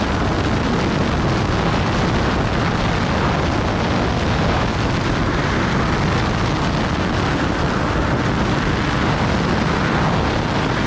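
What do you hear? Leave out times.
Steady rush of wind and road noise from a Kawasaki Ninja ZX-10R being ridden at an even speed, with its inline-four engine running underneath at a steady pitch.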